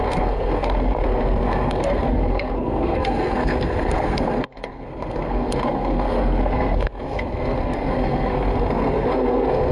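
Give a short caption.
Bicycle ridden fast over a rough dirt trail: a steady, loud rumble of tyres and wind noise on the mount, with constant rattling and clicking from the bike over the bumps.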